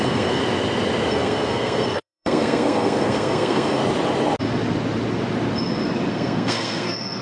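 Kobe Electric Railway (Shintetsu) train running in an underground station: a steady, dense rail noise, broken by two brief gaps. From about five and a half seconds in, thin high wheel squeal comes in over it.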